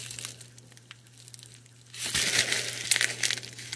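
Plastic packing wrap crinkling as a small wrapped packet is handled. It starts about halfway through, after a quiet stretch with a few faint ticks.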